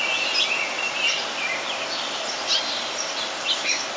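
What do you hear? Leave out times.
Small songbirds chirping and calling faintly in short, scattered notes and brief quick runs, with a faint steady hum underneath.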